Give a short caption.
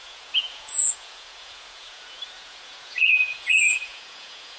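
Birds chirping: short high chirps and whistled sweeping notes separated by quiet gaps.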